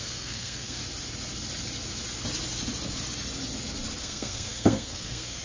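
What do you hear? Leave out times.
Pressure cooker hissing steadily as steam escapes from its valve while it cooks under pressure.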